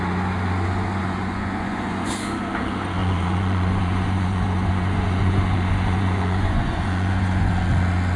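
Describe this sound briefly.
Hitachi 160 wheeled excavator's diesel engine running under changing load as it digs and swings, its steady hum falling away and returning several times.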